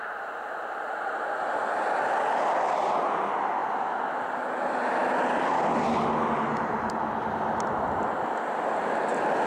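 DC-10 air tanker's three turbofan engines running as the jet rolls down the runway. A loud, steady jet rush swells and eases several times.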